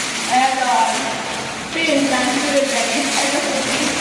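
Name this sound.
coins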